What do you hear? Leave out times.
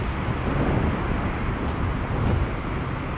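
Honda PCX scooter riding through a road tunnel: a steady mix of its single-cylinder engine, wind and tyre noise, with surrounding traffic.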